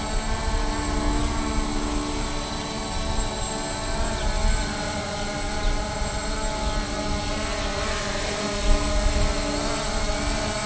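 Small quadcopter drone's propellers buzzing steadily in flight, the pitch shifting slightly about seven and a half seconds in.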